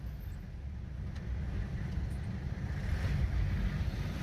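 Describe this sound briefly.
Engine and road noise of a moving car heard from inside the cabin.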